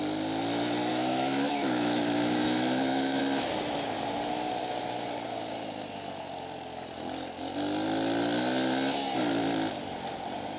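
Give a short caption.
Suzuki dirt bike engine under way, its revs climbing and dropping back again and again as the rider accelerates and backs off.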